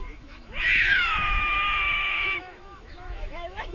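A car horn sounds once, held for about two seconds, with a slight drop in pitch at the start before holding steady. Voices on the field and around the ground are heard around it.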